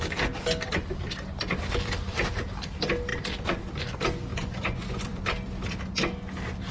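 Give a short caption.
Hydraulic floor jack being pumped by its handle to raise a car.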